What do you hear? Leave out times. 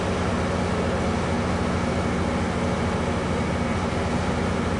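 Diesel locomotive of a commuter train, an MP36PH-3C, running with a steady low drone while standing at the platform.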